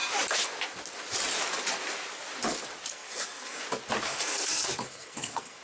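Footsteps crunching over fallen ceiling debris on an old floor: irregular small crackles and knocks, with a denser cluster of crunches past the middle.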